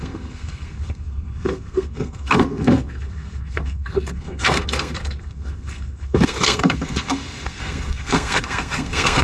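Hands working a new fuel hose on a tractor: scattered knocks, clicks and crackly scrapes, with a louder cluster about two seconds in, another about six seconds in and more near the end, over a steady low hum.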